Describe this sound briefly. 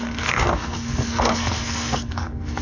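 Paper pages of a book being turned by hand.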